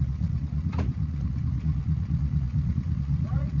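Austin 7's small four-cylinder side-valve engine idling steadily, with a single sharp click about a second in.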